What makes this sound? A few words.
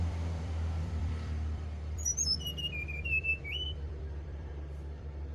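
flycatcher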